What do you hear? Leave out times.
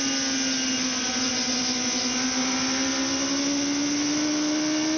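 Harris Yamaha classic racing motorcycle engine heard onboard at high revs.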